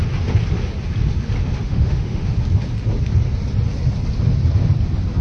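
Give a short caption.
Mudslide torrent of muddy water and debris rushing past, a loud, steady, low rumble.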